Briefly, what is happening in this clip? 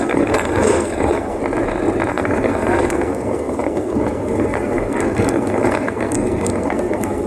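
Steady road noise of a vehicle riding over a rough dirt track: tyre rumble and rattling, with scattered small knocks from bumps and gravel.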